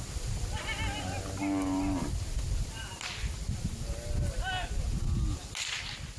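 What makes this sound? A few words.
cattle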